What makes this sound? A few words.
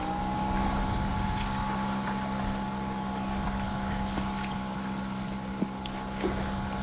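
boat engine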